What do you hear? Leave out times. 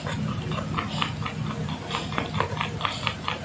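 Albino rabbit chewing rice from a plate.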